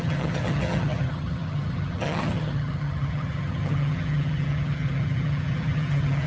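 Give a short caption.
A large engine idles steadily, most likely work equipment or a truck at a water-line repair.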